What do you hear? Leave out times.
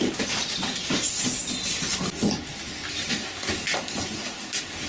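Irish wolfhound puppies about ten weeks old playing.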